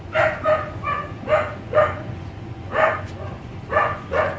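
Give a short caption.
Small puppies yipping.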